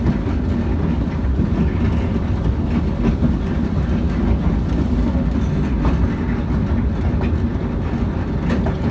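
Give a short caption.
A 15-inch-gauge passenger train running along the line, heard from aboard a carriage: a steady low rumble of wheels on rail with faint clicks over the track.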